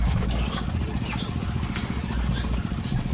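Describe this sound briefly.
Muscovy ducks pecking and dabbling at feed in a plastic basin: a rapid, irregular clicking and rustling, over a low rumble that swells a few times.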